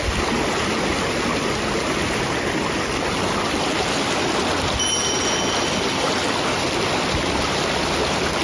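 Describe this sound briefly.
Shallow river water rushing and churning over a low concrete step, a steady noise throughout.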